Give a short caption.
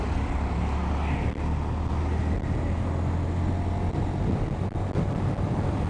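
Honda Monkey 125's single-cylinder four-stroke engine running steadily under way, with road and wind noise.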